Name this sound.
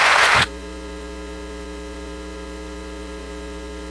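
applause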